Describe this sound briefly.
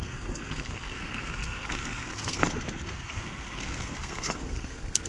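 Mountain bike ridden fast down a rocky dirt singletrack: wind rushing over the on-bike microphone, tyres rolling and crunching over dirt and stones, and frequent clicks and rattles from the bike as it hits rocks.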